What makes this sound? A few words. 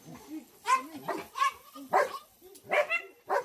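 dog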